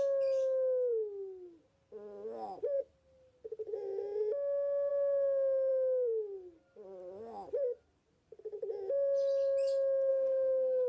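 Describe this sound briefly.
Caged collared dove cooing over and over.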